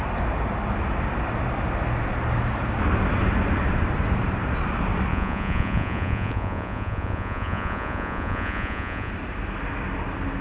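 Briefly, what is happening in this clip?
Outdoor traffic noise: a steady hiss of passing road traffic.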